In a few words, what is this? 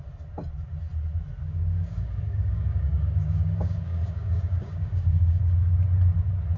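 rumble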